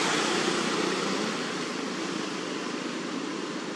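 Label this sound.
noise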